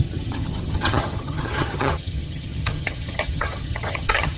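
Minced garlic sizzling gently in olive oil in a nonstick frying pan, while a wooden spoon scrapes and taps garlic off a small ceramic bowl into the pan. A few sharp taps come in the first half and a quick run of them in the second half.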